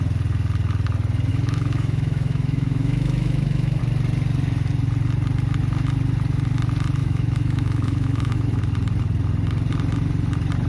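Small motorbike engine running steadily at low speed, with the tyres and bike rattling and crackling over a rough, loose-gravel dirt track.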